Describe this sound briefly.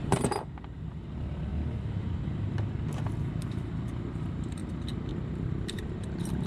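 Small metal hand tools clicking and clinking on the Yamaha Mio i 125 scooter engine's cylinder head during valve clearance adjustment.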